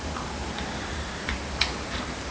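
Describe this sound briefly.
Room noise with a low steady hum and a few scattered light clicks and taps.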